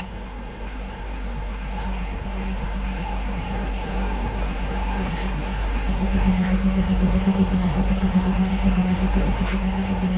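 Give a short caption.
Powder-coating spray booth running: a steady motor hum with a pulsing low drone from the booth's fan and powder-gun equipment.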